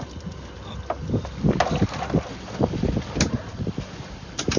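Irregular knocks and clatter from handling gear on a small fishing boat, thickest from about a second in, over a steady low rumble.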